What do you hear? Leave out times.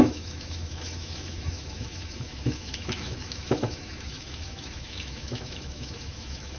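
Chopped onions sizzling as they fry in hot oil in a metal kadhai, with occasional sharp knocks and scrapes of a utensil against the pan.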